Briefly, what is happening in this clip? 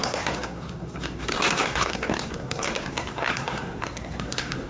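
Clear plastic bag crinkling and rustling in the hands as it is handled and opened, with scrapes and taps of a small cardboard box.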